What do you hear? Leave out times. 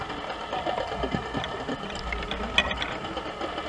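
A boat's engine and propeller heard underwater: a steady mechanical hum with a high whine.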